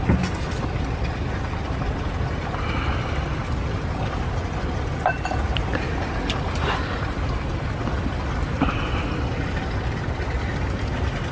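A steady low rumble with a few light clinks, the sharpest about five seconds in: a metal ladle knocking on china cups as tea is ladled out.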